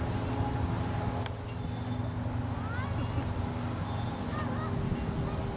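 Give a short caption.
Steady low rumble of vehicle traffic with a droning engine hum that shifts in pitch a couple of times, and short high chirps scattered over it.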